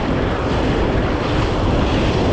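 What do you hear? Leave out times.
Ocean surf breaking and washing up the beach in rolling surges, with wind buffeting the microphone.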